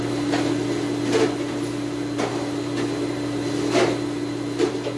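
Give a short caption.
Steady mechanical hum of commercial dish-room machinery, with scattered knocks and clatter of dishes and racks.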